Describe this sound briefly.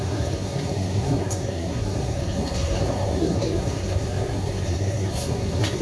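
Restaurant dining-room ambience: a steady low hum, with several sharp clinks of tableware and glasses scattered through it.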